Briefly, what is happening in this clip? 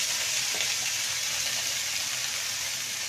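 Diced raw potatoes frying in hot oil in a wok, freshly added.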